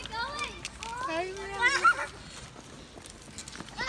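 Young children's high-pitched voices, chattering and calling for about two seconds without clear words, then quieter outdoor background noise.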